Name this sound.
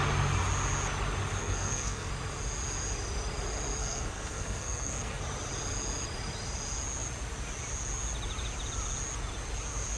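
insect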